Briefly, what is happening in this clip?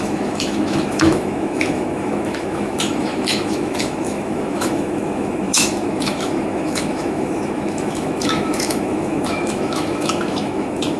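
Close-up eating sounds of a man eating fried chicken with his hands: chewing with scattered wet smacks and sharp clicks from mouth and fingers, and a couple of louder snaps. A steady low hum runs underneath.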